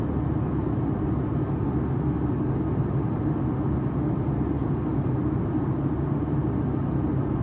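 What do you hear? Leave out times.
Steady drone of a Boeing 757-300's Pratt & Whitney turbofan engines, heard inside the cabin from a seat over the wing, with a constant low hum under the rushing air noise.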